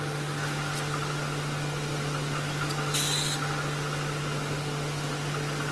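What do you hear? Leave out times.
Handheld hair dryer running steadily with a motor hum and a rush of air.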